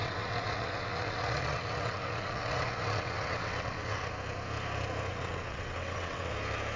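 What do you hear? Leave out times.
John Deere 5050D tractor's three-cylinder diesel engine running steadily under load, driving a rotary tiller whose blades churn through the soil.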